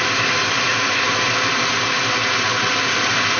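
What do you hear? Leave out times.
Countertop glass-jug blender running steadily, puréeing cooked vegetables into gravy.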